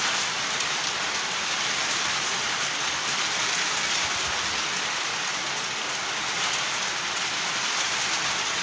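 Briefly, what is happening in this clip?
Steady rain falling on trees, leaves and bare dirt ground: an even, continuous hiss with scattered drop ticks.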